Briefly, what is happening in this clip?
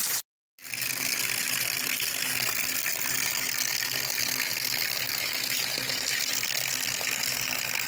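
Steady rain falling, with runoff water running over the ground.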